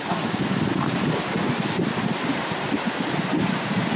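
Wind buffeting the camera microphone outdoors: an uneven, fluttering low noise with no clear events.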